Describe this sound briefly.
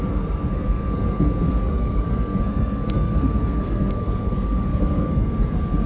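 Running noise of a SEPTA electric commuter train heard from inside the cab: a steady rumble of wheels on rail with a constant high whine over it and a few faint clicks.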